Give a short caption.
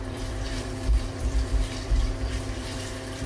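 Sliced shallots and garlic sizzling in hot oil in a nonstick wok while being stirred with a silicone spatula.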